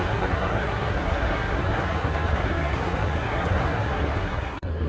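Steady rushing roar of water released through Jackson Lake Dam's outlet, cutting off suddenly near the end.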